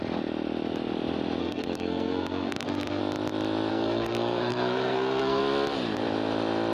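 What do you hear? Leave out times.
Motorcycle engine accelerating hard under load, its pitch climbing steadily.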